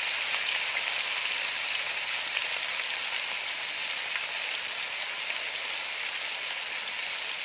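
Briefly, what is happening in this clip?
Flour-coated fish pieces deep-frying in hot oil in a metal wok.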